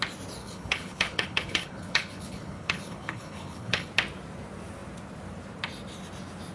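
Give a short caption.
Chalk writing on a chalkboard: about a dozen sharp, irregular taps and clicks of the chalk striking the board as symbols are written, over a steady low room hum.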